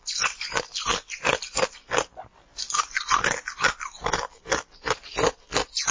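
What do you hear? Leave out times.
Green-coloured ice being bitten and chewed close to the microphone.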